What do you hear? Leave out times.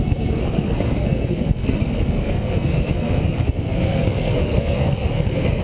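Steady rushing roar of a longboard going fast downhill: wind buffeting the board-mounted microphone over the rumble of the wheels rolling on asphalt.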